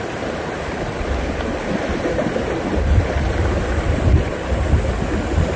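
Clear mountain stream flowing over rocks: a steady wash of running water.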